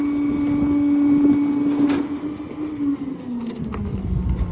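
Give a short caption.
Rear-loader garbage truck running at the curb.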